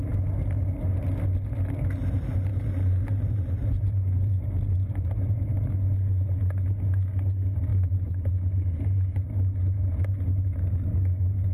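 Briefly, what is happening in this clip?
Steady, loud rumble of a bicycle rolling along a wet paved path, picked up through a seat-post-mounted GoPro Hero 2: road vibration and tyre noise, with a steady low hum underneath.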